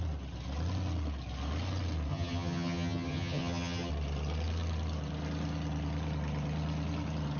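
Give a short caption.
Supercharged V8 of a red late-1960s Dodge Coronet idling with a heavy, rhythmic lope.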